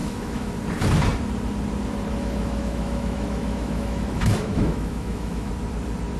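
Refrigerator door being pulled open, with a sharp click about four and a half seconds in, followed by a softer knock. A brief rustling swish comes earlier, about a second in, and a steady low hum runs underneath.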